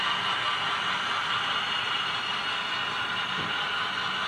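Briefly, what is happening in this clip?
HO scale model freight cars rolling past close by, their small metal wheels making a steady whirring clatter on the track.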